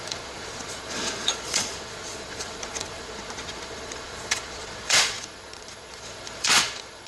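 Plastic retaining clips of a Dell Inspiron 5570's bottom cover snapping loose as a plastic card is slid along the seam to pry the cover off. A few sharp clicks, the loudest two about four and a half and six and a half seconds in, with fainter ticks before them.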